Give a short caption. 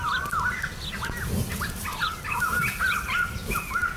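Small birds chirping and twittering without a break.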